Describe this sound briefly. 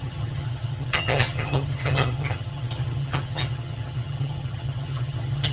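Food containers and a refrigerator door being handled.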